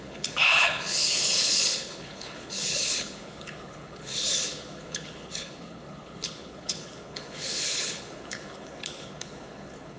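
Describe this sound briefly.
Close-up eating sounds: sharp breaths and sniffs through the mouth and nose.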